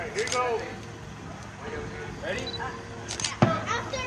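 A stick strikes a hanging piñata once, a sharp hit near the end, just after a brief swish of the swing. Voices of people standing around are heard earlier.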